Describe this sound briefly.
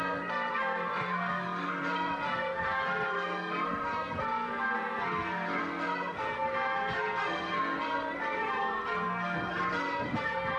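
A ring of church bells being change rung in the tower: a steady, even stream of bell strikes in shifting order, the notes stepping through repeating descending patterns.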